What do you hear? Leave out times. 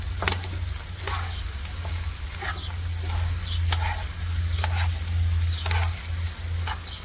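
Chicken tocino frying in a pan, a steady sizzle, with metal tongs clicking and scraping against the pan at irregular moments as the pieces are stirred.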